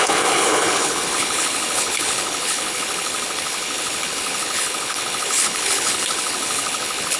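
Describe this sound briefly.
Mostly near silence, with a few faint small clicks and scratchy rustles as fingers and a small screwdriver press a plastic part into a die-cast toy body.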